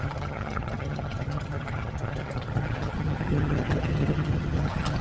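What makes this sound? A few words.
wind noise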